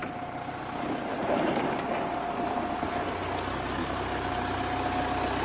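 A tractor's diesel engine idling steadily with a steady whine over it, getting a little louder about half a second in.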